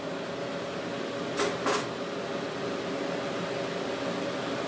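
Brother Speedio S700X1 CNC mill running, a steady machine hum with a faint high tone. Two short hiss-like bursts come about one and a half and two seconds in.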